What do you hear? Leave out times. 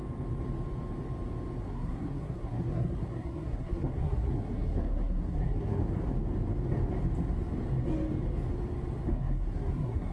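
KuMoHa 123 electric railcar running, heard from inside the car by the door: a steady low rumble of wheels and running gear.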